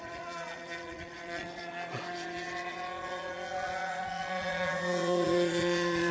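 Radio-controlled 'flying lawnmower' model aircraft flying overhead, its motor and propeller giving a steady drone whose pitch drifts slightly. The drone grows louder from about three seconds in as the model comes closer.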